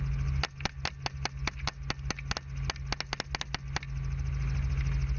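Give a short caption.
Helicopter engine and rotor drone.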